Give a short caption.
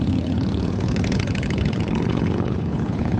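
A long line of cruiser motorcycles riding past in a continuous stream, many engines running together in a steady, loud drone.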